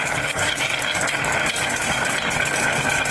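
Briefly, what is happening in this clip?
Many glass marbles rolling and clattering down a wooden slope and dropping into a plastic toy truck's cargo bed: a dense, continuous rattle of clicks.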